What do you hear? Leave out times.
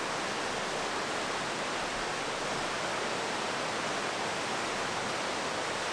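Steady rush of a fast mountain river running through a narrow rock gorge.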